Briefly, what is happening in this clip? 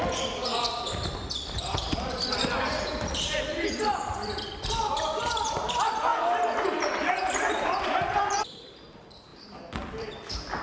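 Live basketball game sound in a near-empty hall: players and the bench shouting and calling out over a ball being dribbled and bouncing on the wooden court.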